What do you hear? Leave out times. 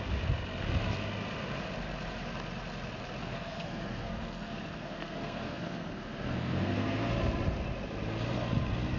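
Suzuki Jimny's four-cylinder engine running as it drives over rough grass, its revs stepping up and down, with wind buffeting the microphone.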